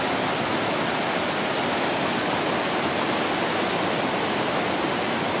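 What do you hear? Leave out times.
Flooded creek rushing in spate: a steady, loud roar of fast white water.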